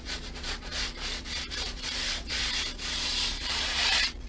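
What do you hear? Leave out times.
Hand sanding of filler on a model aircraft fuselage.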